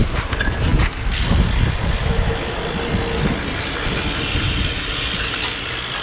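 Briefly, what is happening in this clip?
BMX bike being ridden, heard from a chest-mounted camera: wind noise on the microphone over the rolling of the tyres, with a few sharp knocks from the bike.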